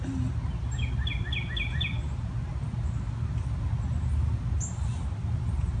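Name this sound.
bird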